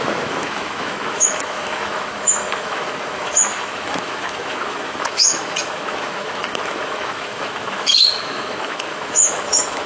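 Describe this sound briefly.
Light rain pattering steadily on grapevine leaves.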